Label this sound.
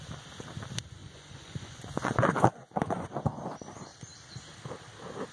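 gravel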